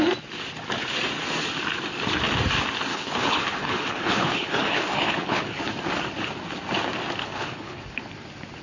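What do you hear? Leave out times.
Clear plastic window panel of a boat tent being unzipped and pulled away from the mosquito mesh, the stiff plastic sheet crinkling and rustling.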